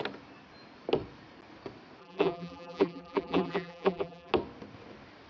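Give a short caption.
Irregular knocks and taps as a rope is pulled and wrapped around a pole on a table while a knot is tied, with hands and rope bumping the pole and tabletop. The knocks come in clusters, some ringing briefly.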